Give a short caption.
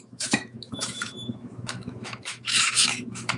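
Beretta APX pistol being reassembled: a string of sharp metallic clicks and short scrapes as the recoil spring and guide rod are seated in the slide and the slide is run back onto the frame rails.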